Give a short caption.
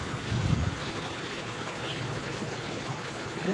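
Steady room hiss, like a fan running, with a few low muffled bumps and faint murmurs scattered through it.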